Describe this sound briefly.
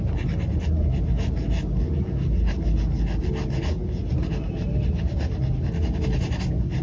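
Graphite pencil scratching on sketchbook paper in quick repeated strokes. The strokes come in short runs with brief pauses between them.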